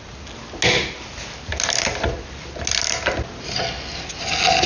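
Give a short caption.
Hands and tools working on the metal parts of an old Soviet motorcycle being taken apart: scattered metallic clicks and clinks, with short stretches of scraping and rubbing as parts are twisted and pulled loose.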